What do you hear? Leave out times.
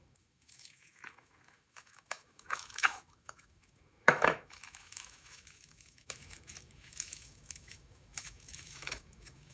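Purple Bingsu slime, a slime packed with small plastic beads, being squeezed and stretched by hand, making dense runs of small crunching clicks as the beads pop and shift.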